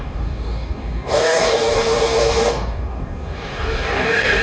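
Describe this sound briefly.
Robot mop's small motors whining as the iRobot Braava Jet m6 works.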